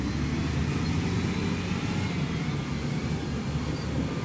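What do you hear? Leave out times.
Diesel engines of heavy earthmoving machines running and working, their pitch rising and falling with load.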